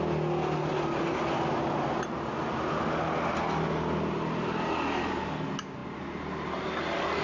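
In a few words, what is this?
power tool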